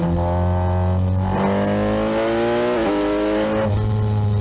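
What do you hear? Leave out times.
Kawasaki Ninja 1000SX's inline-four engine accelerating, its pitch climbing and dropping back at two upshifts, with wind rush building over the top.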